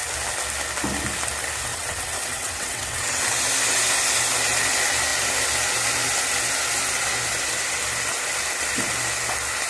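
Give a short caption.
Freshly ground onion-tomato masala paste frying in hot oil in a pan: a steady sizzle with a few faint clicks.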